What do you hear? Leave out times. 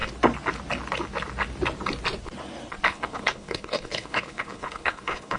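Cat licking water from a plastic bottle's spout.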